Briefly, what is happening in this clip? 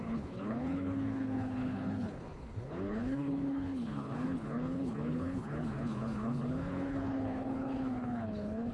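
Ski-Doo mountain snowmobile engine revving up and down again and again as the throttle is worked in deep powder.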